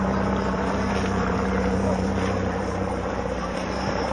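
A steady low mechanical hum over an even outdoor background noise.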